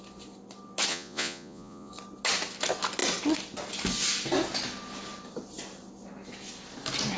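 Paper oracle cards being shuffled and handled: a scatter of sharp card snaps and slides, with a denser stretch of shuffling rustle near the end.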